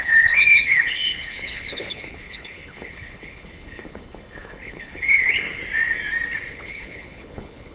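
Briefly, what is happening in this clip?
A songbird singing at night.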